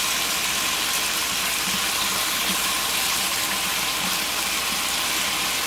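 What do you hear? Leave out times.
Small round scad sizzling steadily in hot caramel sauce and oil in a frying pan, being seared so the fish firm up, with a few light clicks of chopsticks turning them.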